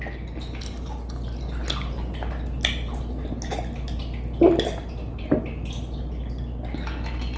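A woman sipping and swallowing a drink from a stemmed glass, heard as a scattering of short wet clicks and soft gulps.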